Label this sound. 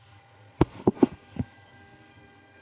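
electrical hum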